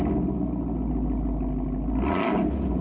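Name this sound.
car engine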